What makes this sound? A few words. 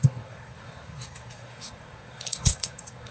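plastic bricks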